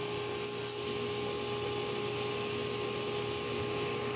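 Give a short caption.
Sliding panel table saw running with a steady whine while cutting an oak panel.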